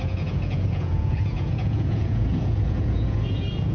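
Dirt bike engine running with a steady low rumble.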